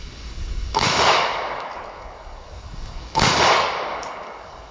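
Two 9mm pistol shots from a Walther PDP F, about two and a half seconds apart, each a sharp crack followed by an echo that dies away over a second or so.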